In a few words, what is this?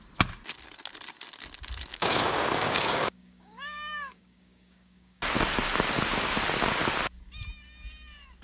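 cat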